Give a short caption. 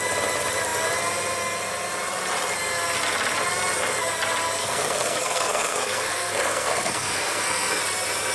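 Electric hand mixer running steadily, its beaters whisking thick cake batter in a stainless steel bowl, the motor's whine wavering slightly in pitch.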